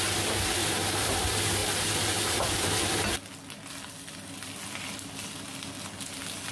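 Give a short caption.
Egg fried rice sizzling in a non-stick pan while it is stirred with a wooden spatula.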